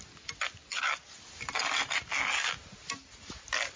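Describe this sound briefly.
Metal fork and spoon scraping and stirring through a runny egg mixture in a cast iron skillet.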